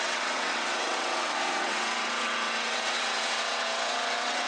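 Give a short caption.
Gas-engined Dodge Ram pickup running at full throttle while pulling a sled, a loud steady din.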